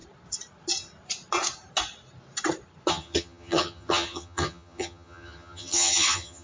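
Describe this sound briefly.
Metal spoon scraping and clinking against a steel bowl in short, irregular strokes while hot oil is stirred into dry wheat flour.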